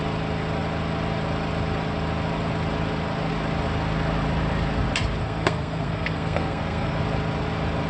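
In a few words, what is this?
chess pieces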